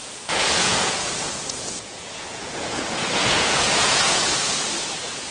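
Small sea waves breaking on a sandy beach and washing up the shore in hissing foam. The sound swells suddenly about half a second in, ebbs, and swells again around the middle before easing off.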